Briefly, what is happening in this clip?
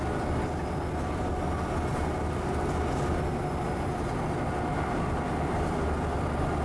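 Volvo B7TL double-decker bus under way, heard from inside the passenger saloon: its seven-litre six-cylinder diesel engine running steadily with a transmission whine.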